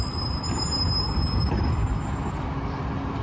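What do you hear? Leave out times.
Diesel engine of a Peterbilt 567 rear-load garbage truck running, with several sharp bangs of trash carts knocking against the rear hopper as they are emptied.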